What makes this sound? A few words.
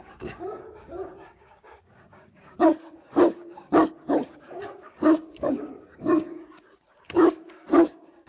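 dog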